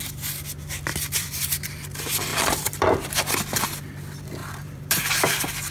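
Cardboard rustling and crinkling as it is folded around a wooden hammer handle held in a bench vise, with a sharp knock about two and a half seconds in and a burst of rustling a couple of seconds later.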